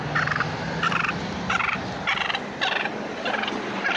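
Wild turkey tom gobbling at close range, about seven short, loud calls in quick succession.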